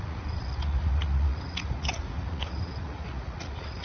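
A person chewing a mouthful of fresh leafy greens close to the microphone, with repeated crisp crunches and wet mouth clicks.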